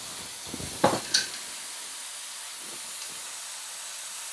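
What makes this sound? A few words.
frying food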